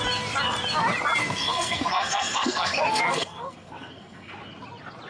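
Chickens and roosters clucking and squawking in a coop, many calls overlapping. The calls cut off suddenly about three seconds in, leaving only a faint background.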